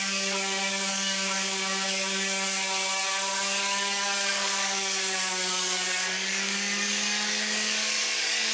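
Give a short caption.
Black & Decker rotary palm sander with an 80-grit disc running steadily as it sands old clear coat off wooden bench slats.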